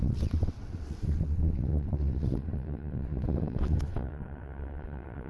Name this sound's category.
Soundscapes > Urban